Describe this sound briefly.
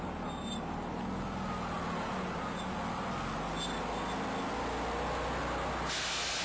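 Engine of an airsoft tank vehicle running as it drives over rough ground, its pitch wavering.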